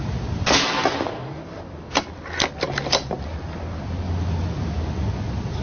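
A Reximex Throne PCP air rifle, firing a 6.35 mm pellet, fires one sharp shot, followed by a fainter knock about a third of a second later. About a second and a half after the shot comes a quick run of five or six sharp mechanical clicks as the rifle's action is cycled for the next pellet.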